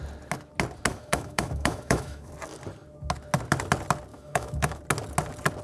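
Hammer tapping rapidly on a frozen SIG 553 rifle, about three to four sharp metallic knocks a second with a short pause about two and a half seconds in, knocking off the ice that has frozen its safety and action.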